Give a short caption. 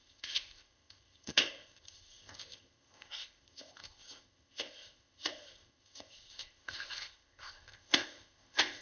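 Chef's knife cutting cucumber into thin strips on a plastic cutting board.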